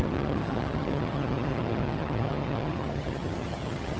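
Rocky river rapids rushing steadily. The river is running high with a strong current.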